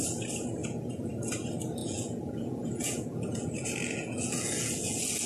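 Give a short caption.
Lacing cord being pulled through the punched holes of a card heart, making short, soft swishes and rustles of the card at irregular moments, over a steady low hum.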